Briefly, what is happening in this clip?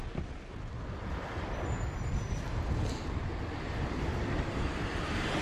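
Snowplow dump truck passing close by: a loud, steady truck noise that builds and holds for much of the time.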